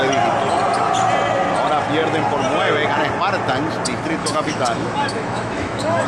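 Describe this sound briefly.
Basketball thudding during free throws.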